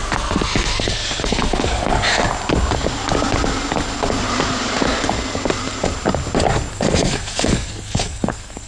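Footsteps of several people on hard ground, a quick, irregular run of sharp steps and knocks, over a steady low hum.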